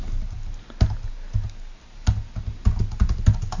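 Typing on a computer keyboard: a run of uneven key clicks as a web address is typed in.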